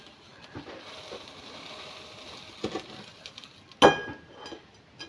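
Kitchen handling sounds as toasted bread is lifted off an electric contact grill onto a ceramic plate: a few soft knocks, then one sharp clink that rings briefly about three and a half seconds in.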